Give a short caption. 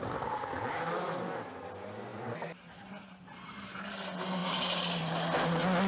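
Rally car engines at full throttle, revving up through the gears in repeated rising sweeps, with some tyre squeal as the cars slide.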